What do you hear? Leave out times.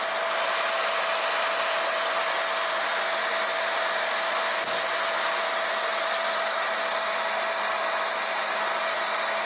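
Electric hot-air popcorn maker running: the steady whir and whine of its fan blowing hot air through the kernels as popped corn is pushed out of the chute.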